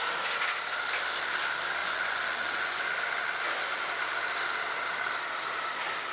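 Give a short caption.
Heavy machinery running steadily: a wheel loader's diesel engine working, with a continuous wavering whine over a low rumble.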